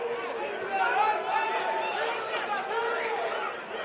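Continuous talking, more than one voice overlapping like chatter, with no other sound standing out.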